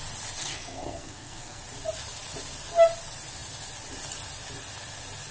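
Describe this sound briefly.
Chopped snake gourd and onions sizzling in a stainless steel pot while a spatula stirs them, with frequent scrapes and taps against the pot.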